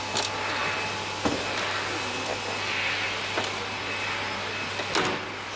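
Plastic clicks and knocks from the document feeder cover of an HP LaserJet Enterprise MFP M725 being opened and handled. There are four, the loudest about four and a half seconds in, over a steady low hum.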